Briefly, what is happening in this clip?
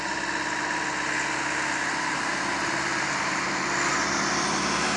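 Massey Ferguson 385 tractor's four-cylinder diesel engine working hard, hauling a loaded gravel trailer up a steep dirt track.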